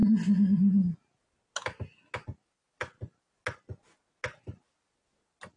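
A woman's short hummed "mmm", then a run of light clicks, mostly in pairs, about one pair every two-thirds of a second.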